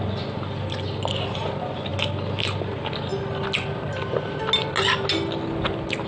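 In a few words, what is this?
spoon and leaf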